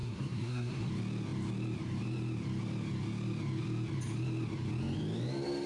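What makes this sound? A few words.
motorcycle exhaust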